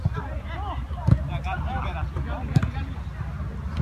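A football being kicked twice: two sharp thuds about a second and a half apart, amid players' distant shouts and calls.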